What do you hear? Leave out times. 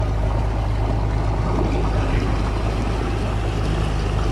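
Canal cruise boat's engine running with a steady low hum, with water rushing along the hull.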